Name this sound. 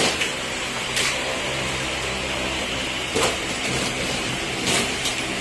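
cardboard box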